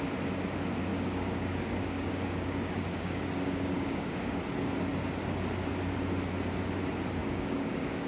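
Steady hum of a JR West 683 series electric train standing at the platform with its onboard equipment running, a low drone with a few constant tones under an even whir.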